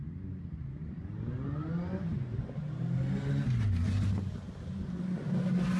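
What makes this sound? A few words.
car traffic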